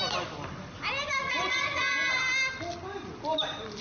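Badminton racket hitting a shuttlecock with a sharp crack just after the start and another sharp hit near the end, in a large echoing hall. In between comes a long, high-pitched call from a voice.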